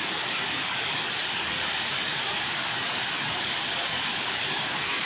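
Several waterfalls pouring into a pool: a steady rushing of falling water, with a brighter hiss joining about four and a half seconds in.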